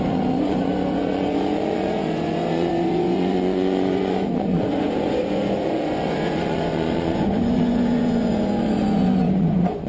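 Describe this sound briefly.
Holden VK Commodore sports sedan race car's engine heard from inside the cockpit, running hard at high revs.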